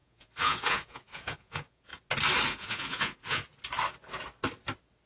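Small metal parts clicking and rattling against each other in a plastic parts bin as a hand rummages through it, in an irregular clatter, with a softer rustle near the end.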